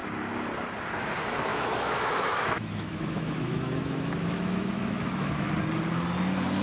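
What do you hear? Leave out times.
Sports car engines revving and accelerating away one after another, each rising in pitch and dropping back as it shifts up through the gears.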